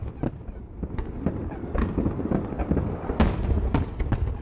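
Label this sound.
fireworks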